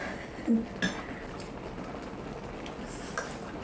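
Table eating sounds: chopsticks and spoons clicking against bowls and an electric hot pot pan of seafood, with sharp clicks about a second in and near the end. A short vocal sound just under a second in is the loudest event, and a brief hiss comes about three seconds in.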